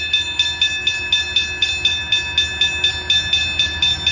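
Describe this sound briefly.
A diesel freight train's locomotives and wagons passing close by, with steady heavy wheel-on-rail rumble.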